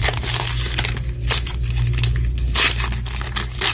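Wrapper of a 2020 Panini Diamond Kings baseball card pack being torn open and crinkled by hand: a run of sharp crackles, the loudest about three seconds in.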